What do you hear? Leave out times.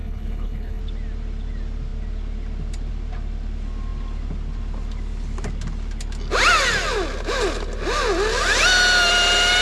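Chainsaw idling.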